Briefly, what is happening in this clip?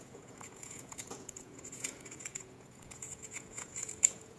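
Budgerigars nibbling and chewing a piece of balsa wood: faint, scattered small clicks and crunches of beaks on the soft wood.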